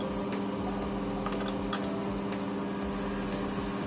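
Steady mechanical hum, as of a fan or small motor running, with one strong low tone and several overtones. A few faint light clicks sound over it.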